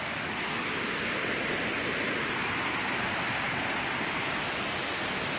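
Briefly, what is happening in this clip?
Muddy river in flash flood rushing over boulders: a loud, steady rush of torrential water.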